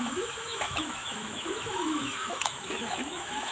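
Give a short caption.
Chickens clucking repeatedly, with a few sharp crunches from someone biting crisp banana chips.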